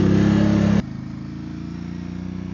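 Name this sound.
ATV engine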